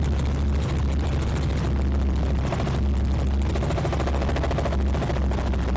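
Light helicopter in steady cruising flight, heard from inside the cabin: a constant low engine and rotor drone with a fast, even rotor chop.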